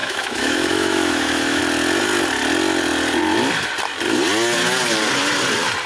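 Enduro dirt bike engine revving, its pitch wavering and then rising and falling in several quick swells as the throttle is worked.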